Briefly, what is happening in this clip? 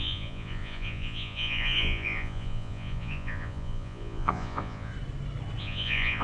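Birds chirping in many short calls over a low, steady background rumble.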